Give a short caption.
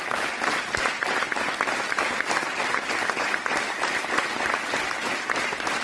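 Audience applause: many hands clapping at once in a dense, steady wash of claps.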